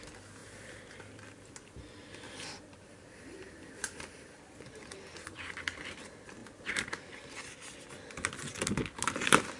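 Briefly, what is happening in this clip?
Glossy photo pages of a spiral-bound desk calendar being turned and handled.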